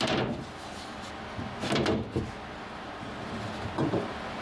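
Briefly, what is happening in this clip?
Metal tube handle of a manual bilge pump knocking and scraping as it is fitted through a slot in a wooden cockpit floor.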